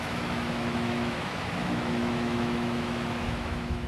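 Dark ambient drone: a steady rushing noise under two low held tones, which drop out briefly about one and a half seconds in and then return.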